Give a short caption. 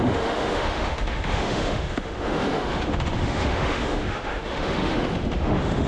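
Skis carving linked turns on groomed corduroy under a few inches of fresh snow.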